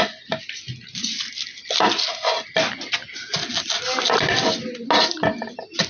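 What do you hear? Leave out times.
Steel cleaver clicking and knocking against a wooden chopping board while an onion is peeled and trimmed, with the dry crackle of papery onion skin being torn.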